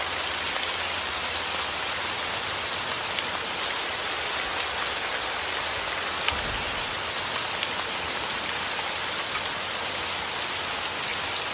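Steady rain falling, an even hiss with faint scattered drop ticks.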